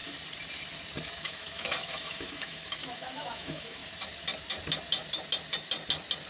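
Potato pakoras sizzling in hot oil, with a few sharp clicks and then, in the second half, a quick run of clicks about four or five a second as the wire spider skimmer loaded with fried pakoras is shaken against the pan to drain.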